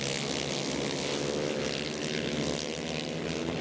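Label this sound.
motorcycle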